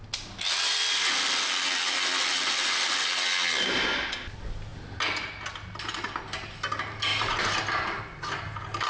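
A power tool runs steadily for about three seconds, driving in an exhaust heat-shield or hanger bolt. It is followed by scattered short clicks and knocks of tools and hardware.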